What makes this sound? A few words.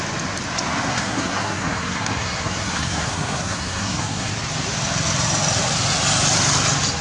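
traffic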